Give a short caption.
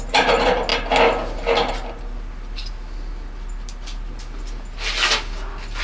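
A hex key unscrewing and removing a threaded metal plug from a gas heater's natural gas inlet.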